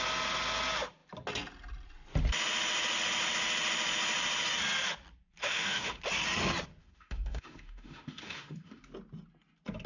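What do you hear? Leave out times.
Power drill with a 1/8 inch bit drilling pilot holes into spot welds in a car's rocker panel, working through the thicker subframe metal behind. It runs in long steady stretches with pauses.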